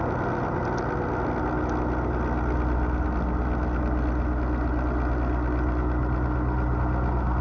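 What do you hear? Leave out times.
CNC machining centre rough-milling stainless steel with a high-feed milling cutter: steady cutting and machine noise over a low hum.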